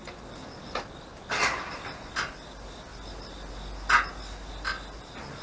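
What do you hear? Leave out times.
Short knocks and clicks, about six spread irregularly, as the pull-up handles of an outdoor exercise station are gripped and worked through pull-ups. A faint, steady, high insect trill runs underneath.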